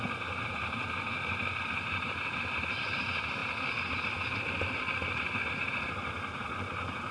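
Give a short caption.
Model train rolling along the track, a steady rolling hum with a few scattered clicks as the wheels cross rail joints, heard muffled through the camera's waterproof case riding in the lead gondola.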